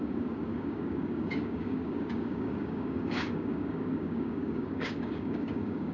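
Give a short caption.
Steady low running hum of a parked ambulance, with a few sharp clicks and knocks scattered through it.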